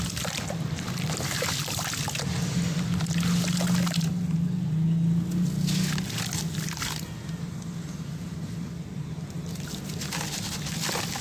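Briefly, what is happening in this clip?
Hands sloshing and squeezing waterlogged sand-cement chunks in a basin of muddy water, with irregular splashes and trickling drips. The cement is soaked wet, so it slops rather than crunches. A steady low hum runs underneath.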